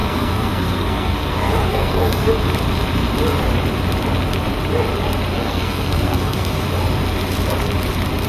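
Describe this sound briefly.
Stir-fry simmering and sizzling in a wok of sauce, a steady crackling hiss with bubbling.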